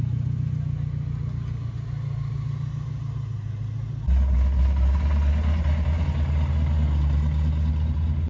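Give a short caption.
Several cars driving slowly past, one after another, their engines and exhausts running.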